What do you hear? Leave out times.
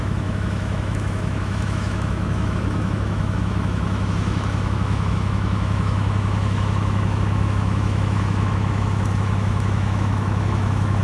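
A motor boat's engine running with a steady low drone, slowly growing louder.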